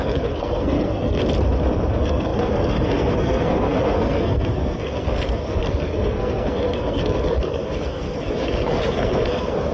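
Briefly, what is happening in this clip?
Motorcycle on the move, heard from the rider's seat: a TVS Apache single-cylinder engine running under steady wind and road noise, with a few sharp knocks.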